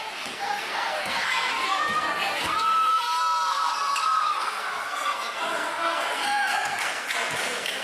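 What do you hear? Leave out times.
Basketball dribbling and bouncing on a hardwood gym floor during play, with the knocks of the ball and the players' running steps.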